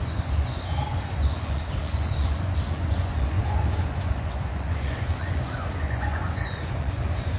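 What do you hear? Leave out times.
Steady high-pitched drone of insects, crickets or cicadas, in a rubber plantation, over a low rumble.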